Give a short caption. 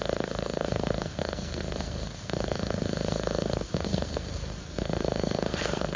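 Domestic cat purring quietly and contentedly while being scratched under the chin.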